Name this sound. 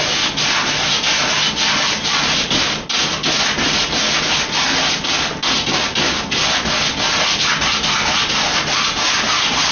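paintbrush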